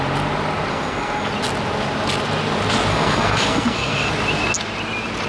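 Road traffic passing close by: the steady engine and tyre noise of vehicles on the road, with a thin high whine over it in the last couple of seconds.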